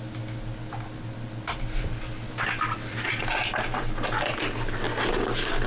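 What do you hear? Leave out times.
Small white cardboard boxes being handled: a lid scraping as it slides off, cardboard rustling, and light taps and clicks.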